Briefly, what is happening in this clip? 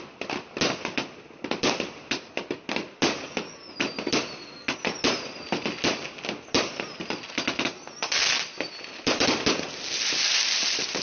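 Rubro firework cake, a multi-shot battery, firing shot after shot.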